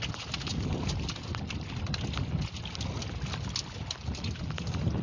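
Wind rumbling on the microphone, with irregular light taps and knocks as a freshly caught fish and the fishing line are handled in the boat.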